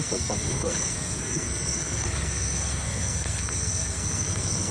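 A steady, high-pitched chorus of crickets chirping, with a couple of brief voices in the first second.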